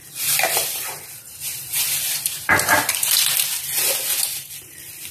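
Crinkling, rustling handling of dried oregano as it is added to a chicken marinade, in several short bursts, the loudest about two and a half seconds in.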